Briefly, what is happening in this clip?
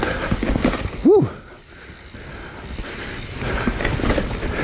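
Mountain bike rattling and rumbling over a rough forest trail, with tyre and wind noise on the action camera.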